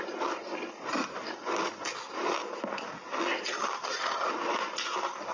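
Ice chunks crunched between the teeth, a sharp crunch about every half to three-quarters of a second.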